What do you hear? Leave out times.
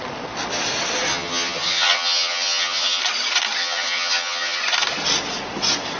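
Felt-tip marker strokes on paper: faint, short scratches and squeaks, with a few small clicks and taps.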